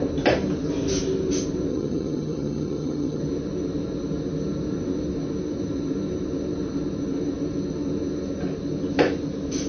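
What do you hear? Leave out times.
Cab interior of an NS SGM Sprinter electric multiple unit on the move.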